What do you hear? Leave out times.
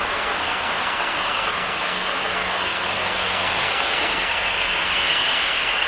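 Gulfstream G650 business jet's twin Rolls-Royce BR725 turbofans on landing approach.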